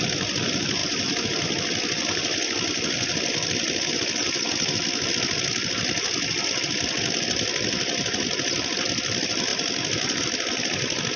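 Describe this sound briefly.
Farm tractor's diesel engine running steadily while pulling a rotary tiller through wet soil, with a rapid, even pulsing beat.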